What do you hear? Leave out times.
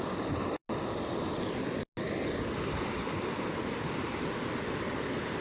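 Steady rushing of a flooded river's fast, muddy water.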